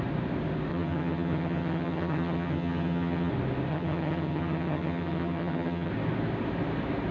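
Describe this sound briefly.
Car cabin noise while driving on a freeway: a steady engine hum under tyre and road noise, growing a little louder as the car picks up speed.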